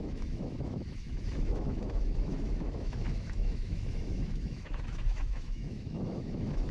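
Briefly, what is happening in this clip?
YT Capra enduro mountain bike descending a dirt trail at speed: tyres rolling over packed dirt and dry leaves, with frequent knocks and rattles from the bike over bumps, and wind buffeting the action-camera microphone.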